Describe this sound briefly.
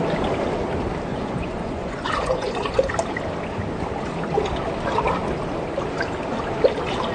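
Calm sea water lapping and gurgling among shoreline rocks.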